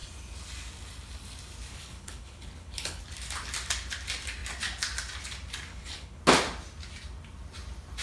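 Masking tape being peeled off freshly painted flames and crinkled into a wad by hand, a run of crackling from about three seconds in, then two short louder rasps, the first the loudest, the second near the end.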